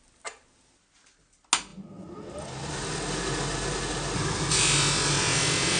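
Benchtop polishing machine (Elma Polini) switched on with a sharp click about one and a half seconds in, its motor and extraction fan spinning up to a steady hum. About two seconds later a small steel watch part is pressed against the spinning buffing wheel, adding a bright hiss.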